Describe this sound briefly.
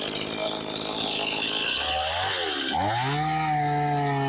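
Stihl chainsaw cutting into an upright pine log in repeated passes.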